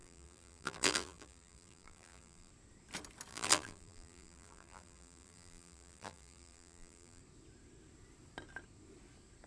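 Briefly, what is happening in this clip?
Metal camp tools such as fire tongs and a knife being set down on split firewood in a steel container.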